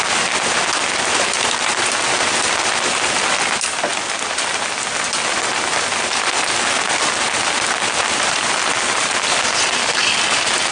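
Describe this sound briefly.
Steady rain falling, with many sharp drop hits close by.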